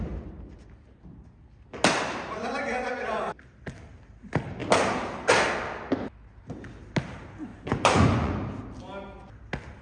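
A series of sharp thuds from a cricket ball striking the bat, the pitch and the netting in an indoor practice net. Each thud has a short ringing tail, and brief voices are heard between the deliveries.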